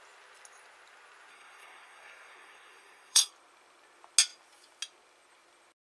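Metal cutlery clinking against ceramic plates: a few sharp clinks starting about three seconds in, the first two loudest and about a second apart, then a lighter one, over a faint hiss.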